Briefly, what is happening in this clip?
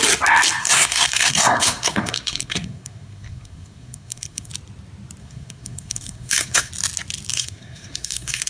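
Paper sleeve of a Cornetto ice cream cone being torn and peeled away in many short rips and crinkles.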